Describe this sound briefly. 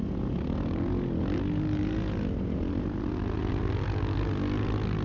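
Dirt bike engine running under changing throttle while riding through sand, its revs rising and falling, with wind buffeting the action-camera microphone.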